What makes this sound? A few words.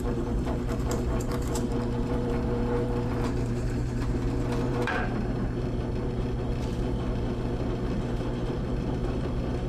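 drill press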